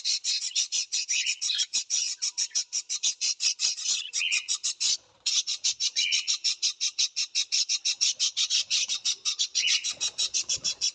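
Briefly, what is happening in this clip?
A flock of budgerigars chattering: a dense, continuous stream of fast chirps and warbles.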